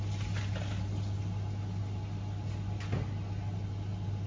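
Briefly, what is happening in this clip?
Steady low hum of a running kitchen appliance, with a few light knocks from kitchen work scattered through it.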